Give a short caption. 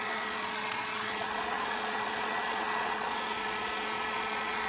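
Harbor Freight heat gun running, its fan blowing hot air with a steady hum.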